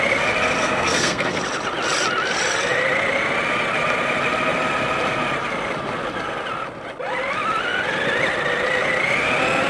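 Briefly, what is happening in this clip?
Traxxas Summit RC truck's electric motor and drivetrain whining as it drives, the pitch rising and falling with the throttle.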